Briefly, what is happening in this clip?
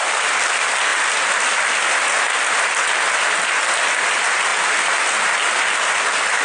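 A large hall audience applauding steadily.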